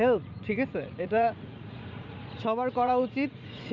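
Mostly speech: a man talking in two short bursts, with a steady low rumble of road noise behind.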